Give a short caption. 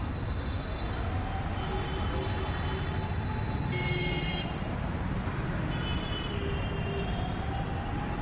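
Busy street traffic.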